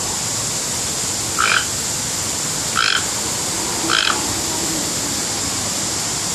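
Toco toucan giving three short croaking calls about a second apart, over a steady background hiss.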